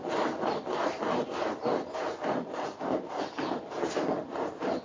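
Long-handled scrub brush scrubbing a soapy, foam-covered carpet in quick back-and-forth strokes, about three a second.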